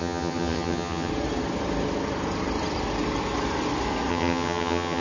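Small portable generator engine running steadily with an even drone.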